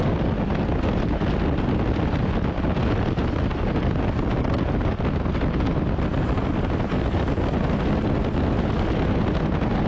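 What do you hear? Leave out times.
Stock car racing around an oval, heard from an onboard camera inside the stripped-out cabin: engine and road noise mixed with heavy wind buffeting on the microphone, a loud, steady wash of noise with no clear changes in pitch.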